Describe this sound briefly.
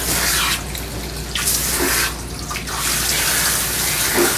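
Water spraying from a pistol-grip hose sprayer onto a long-haired dog's wet coat in a grooming tub, a steady rush that cuts off briefly several times.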